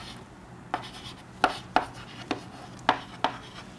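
Chalk writing on a chalkboard: short, separate taps and scrapes of the chalk, about seven strokes, as a word is written out.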